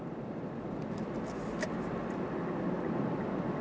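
Steady road and engine noise of a moving car, heard from inside the cabin, with a few faint ticks between one and two seconds in.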